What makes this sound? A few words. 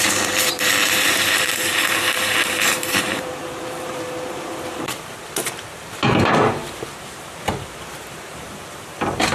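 power tool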